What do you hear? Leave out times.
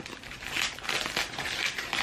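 Packing tape and a paper shipping label being cut and torn off a cardboard box with a blade: irregular sharp rips and scratches.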